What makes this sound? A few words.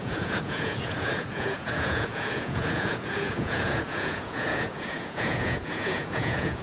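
breathing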